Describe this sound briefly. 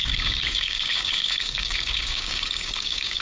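Whole grunt frying in hot canola oil in a small pan: a steady sizzle with scattered pops and crackles.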